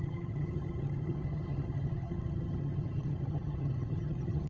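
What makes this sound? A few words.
outboard motor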